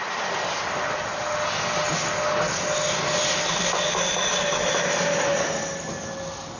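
A Renfe class 253 (Bombardier TRAXX) electric locomotive passing close by, wheels running on the rails. It grows louder to a peak about halfway through, then fades as it moves away. A high steady whine runs over it, and a few light knocks come near the middle.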